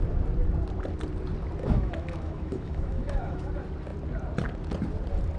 赤崁遊客碼頭, Baisha Township - In the dock
In the dock
Zoom H6 +Rode NT4
Penghu County, Baisha Township